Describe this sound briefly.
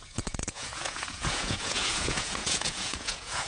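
Nylon waterproof clothing and tent fabric rustling and a zip being pulled.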